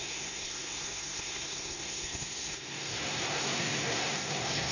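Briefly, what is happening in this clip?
Log band sawmill running and cutting through a teak log on its carriage, a steady mechanical noise.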